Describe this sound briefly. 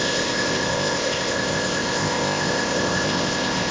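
CNC milling machine's 2 mm-radius end mill cutting gear teeth into a stainless steel blank under flood coolant: a steady hiss of spraying coolant with a steady whine from the spindle and cut.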